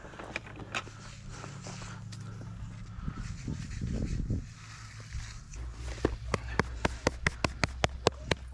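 A quick even run of slaps, about five a second, as a hand pats a rubber texture skin down into setting stamped concrete. A low steady hum lies underneath.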